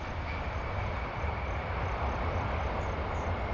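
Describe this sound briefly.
Boeing 747's four jet engines running as the airliner rolls out after touchdown.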